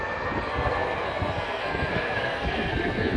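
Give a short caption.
Electric-locomotive-hauled passenger train passing.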